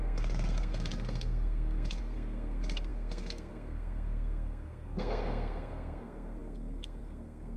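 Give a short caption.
Airsoft guns firing.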